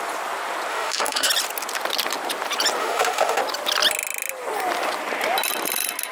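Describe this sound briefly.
Metal knocks, clanks and scrapes as a Dodge Power Wagon's bell housing is worked loose and pulled back from the engine, with two short harsh rasps.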